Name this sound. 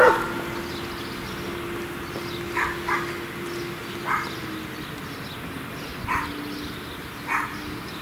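dog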